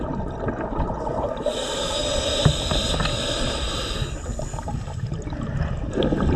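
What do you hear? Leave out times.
Slow scuba breathing through a demand regulator underwater: a long hiss as each breath is drawn.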